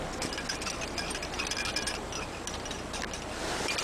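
Metal climbing gear, carabiners and quickdraws, clinking and jingling in irregular clusters of short, ringing clicks.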